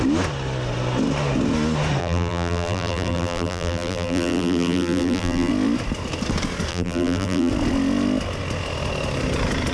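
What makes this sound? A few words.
engine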